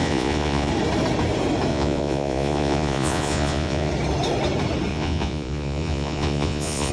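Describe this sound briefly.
Diesel-hauled passenger train passing close by over a railway bridge: a steady, loud rumble of wheels and carriages on the rails.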